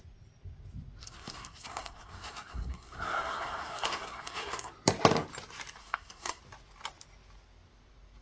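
Paper and craft supplies being handled on a table: rustling, with scattered light clicks and taps, the sharpest about five seconds in.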